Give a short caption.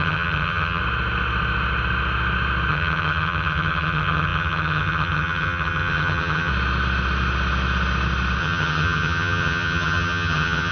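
Nanchang CJ-6A's nine-cylinder radial engine and propeller droning steadily, heard inside the cockpit in flight.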